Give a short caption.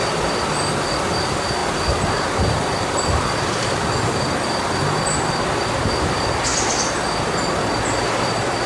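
Insect chirping: a steady high trill of evenly spaced pulses, cricket-like. A few sharp clicks stand out.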